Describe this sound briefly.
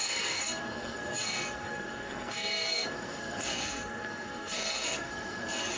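6x18 surface grinder's wheel grinding a lapping plate.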